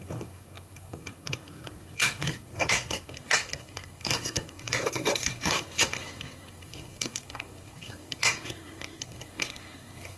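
Metal pry tool clicking and scraping along the seam of a SanDisk 2.5-inch SSD casing as the case is pried apart. Irregular sharp clicks and scratches, the loudest in a cluster about two to four seconds in and one more sharp click late on.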